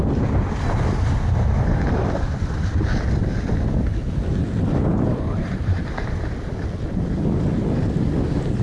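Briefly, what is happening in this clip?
Wind buffeting the microphone and a ski bike's skis scraping over icy, hard-packed snow on a downhill run.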